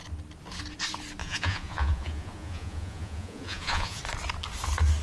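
Thick, stiff pages of a hardcover artbook being turned by hand: paper rustling with several short sharp flicks and taps.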